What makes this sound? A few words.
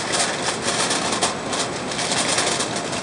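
aluminium foil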